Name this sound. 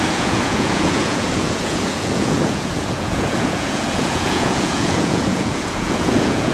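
wind and surf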